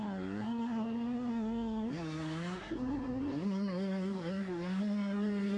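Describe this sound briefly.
KTM 125 two-stroke dirt bike engine ridden off-road.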